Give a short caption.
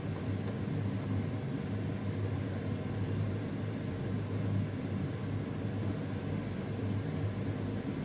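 Kitchen range hood's extractor fan running: a noisy, steady drone with a strong low hum.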